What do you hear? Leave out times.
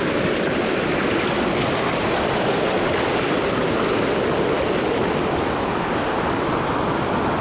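River rapids rushing over boulders in a fast, rocky stream: a steady whitewater rush.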